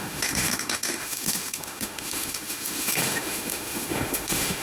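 Small irregular clicks and handling noises of gloved hands working a thin wire at a metal fitting on an instrument frame.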